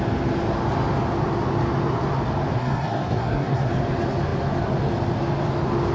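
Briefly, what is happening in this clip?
Steady road noise of a car driving in traffic, heard from inside the cabin: tyre and engine noise with a constant low hum.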